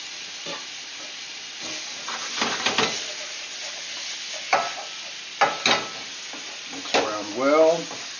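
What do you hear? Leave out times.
Sliced peaches sizzling in a hot skillet of butter and brown sugar while a wooden spoon stirs them, knocking and scraping against the pan again and again over the steady sizzle.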